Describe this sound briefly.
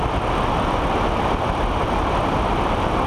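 Steady wind rush and engine drone of a weight-shift microlight trike in cruise flight, picked up by a camera mounted on its wing.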